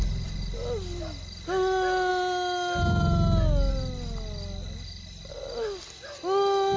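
Drawn-out howls, each sliding slowly down in pitch; one fades at the start, and new ones begin about two seconds in and again near the end. Deep low rumbles come in suddenly under them, at the start, about three seconds in, and near the end.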